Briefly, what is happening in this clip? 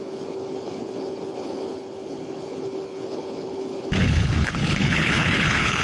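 Steady cabin hum inside an F/A-18 Hornet's cockpit, with one steady tone.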